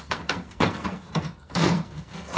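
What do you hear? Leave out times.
Irregular clatter and knocks of hard objects being handled inside a grey plastic storage crate, coming in clusters, with the crate's folding plastic lid flaps being shut.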